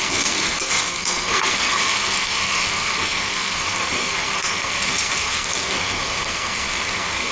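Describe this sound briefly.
Spice paste of onion, garlic, ginger, chilli and tomato sizzling as it fries in oil in a metal kadai: a steady frying hiss.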